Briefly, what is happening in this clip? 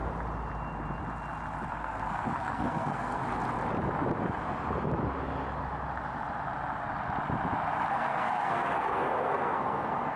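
A line of cars and a pickup truck driving past one after another. The engine and tyre noise swells as each vehicle goes by.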